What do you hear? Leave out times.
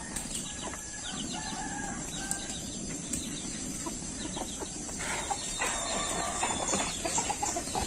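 Chickens clucking on and off, with small birds chirping among them.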